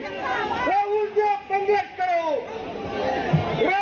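A man shouting slogans over loudspeakers in long, drawn-out calls, each held about a second, with crowd chatter beneath.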